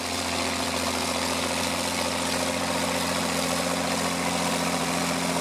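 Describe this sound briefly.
John Deere 4755's six-cylinder turbo diesel running under load while pulling a five-furrow plough through the soil.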